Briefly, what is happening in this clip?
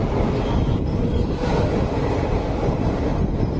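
Two express trains passing each other at speed on adjacent tracks, heard close up from one of them: a loud, steady rumble of the passing passenger coaches' wheels on the rails.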